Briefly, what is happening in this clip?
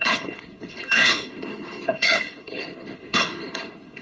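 Metal spoons clinking and scraping against ceramic plates of rice during a meal: a series of irregular clinks.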